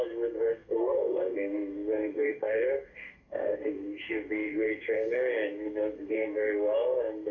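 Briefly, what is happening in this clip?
Speech only: a person talking over a conference-call phone line.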